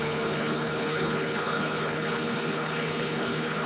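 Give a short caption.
Small two-stroke Yamaha outboard motor running steadily with the boat under way.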